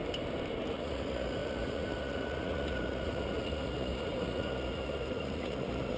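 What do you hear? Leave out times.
EZGO RXV golf cart driving along a path.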